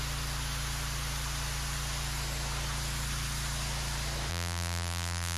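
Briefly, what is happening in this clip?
Pressure washer's engine running steadily under the loud hiss of its high-pressure water jet blasting concrete pavers.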